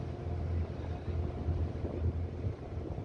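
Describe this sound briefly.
Boat engine running steadily, a low drone with a steady hum above it, with wind on the microphone and water washing past the hull.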